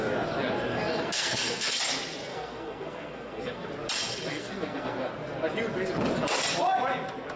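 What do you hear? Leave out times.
Indistinct voices of onlookers chatter in a large hall.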